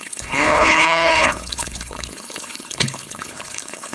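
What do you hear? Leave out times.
Water pouring steadily from the outlet pipe of a battery-powered mini water pump.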